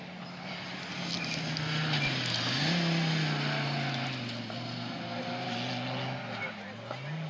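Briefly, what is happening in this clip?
Rally car engines revving up and down through repeated gear changes, the pitch rising and dropping again and again.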